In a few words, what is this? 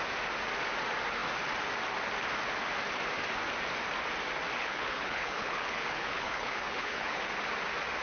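audience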